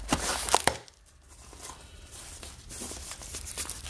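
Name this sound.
paper envelope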